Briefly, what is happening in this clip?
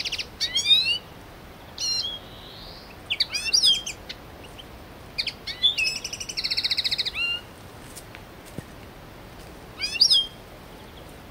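Small finches calling.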